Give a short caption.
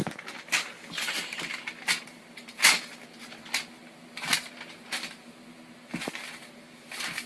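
A sheet of paper crinkling and crackling in irregular bursts as a puppy bites and tugs at it, over a faint steady hum.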